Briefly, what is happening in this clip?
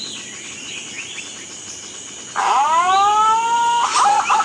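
Several bursts of rustling as someone pushes through leafy undergrowth and mud.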